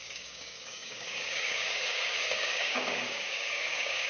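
Chopped vegetables frying in hot oil in a pressure cooker pot: a steady sizzle that grows louder about a second in, as they are stirred with a wooden spatula.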